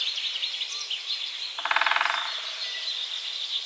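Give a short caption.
Great spotted woodpecker drumming on a dead tree.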